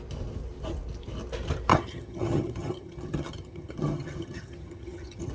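Old kitchen faucet being pulled up out of its mounting hole: scattered light knocks and scrapes of the faucet body and supply hoses against the sink deck, with a sharp knock about two seconds in and a louder knock near the end.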